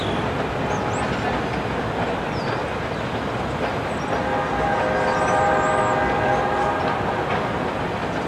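Freight train of tank cars rolling across a river bridge with a steady rumble and clatter of wheels and cars. About halfway through, a locomotive horn sounds a chord of several notes for about two and a half seconds.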